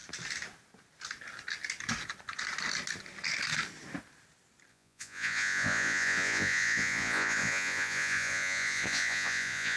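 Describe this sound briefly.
Scattered knocks and clicks of the wooden toy track and train being handled.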